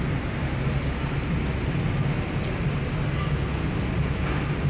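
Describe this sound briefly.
Steady supermarket ambience: a constant low hum under an even hiss, with faint distant voices.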